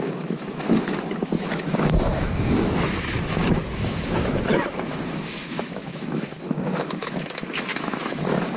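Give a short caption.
Camera handling noise: clothing rubbing and bumping against the microphone, with a rough rumble and many scattered knocks and clicks. Plastic rustles in among it.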